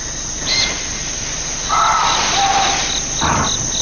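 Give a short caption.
Forest insect chorus.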